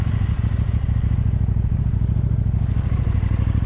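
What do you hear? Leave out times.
KTM 790 Duke's parallel-twin engine running as the bike rides at low street speed, its low note shifting in pitch a few times with throttle and gear changes.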